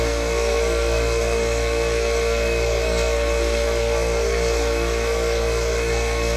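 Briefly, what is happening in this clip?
Harbor Freight McGraw 8-gallon 1.5 HP oil-free air compressor running loud and steady as it pumps up the tank.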